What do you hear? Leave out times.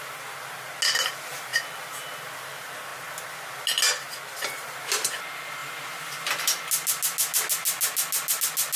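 Metal cookware clinking and clanking.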